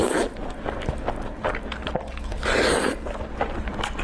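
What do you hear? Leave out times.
Close-miked eating of sauce-glazed ribs.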